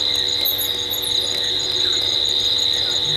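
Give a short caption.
Steady high-pitched night chorus of crickets, with frogs calling faintly in the background.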